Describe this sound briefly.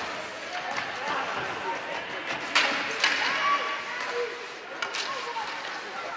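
Ice rink crowd during a youth hockey game.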